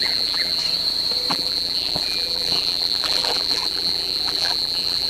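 Insects trilling outdoors in one steady, unbroken high-pitched tone, with a few faint soft clicks underneath.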